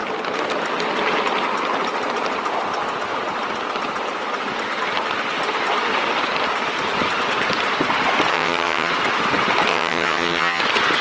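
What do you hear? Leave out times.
7¼-inch-gauge miniature steam train running along its track, heard from on board: a steady rattling run of wheels clicking over the rails. It grows somewhat louder as the train goes on.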